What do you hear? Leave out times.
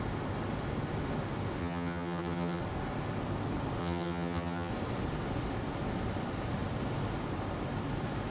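Steady road noise inside the cabin of a 2003 Acura MDX cruising at highway speed, with a few faint ticks.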